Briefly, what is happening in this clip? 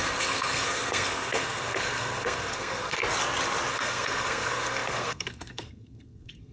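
Caldereta stew bubbling in a pan on an induction cooktop while a plastic spatula stirs it, with a dozen or so sharp clicks of the spatula against the pan.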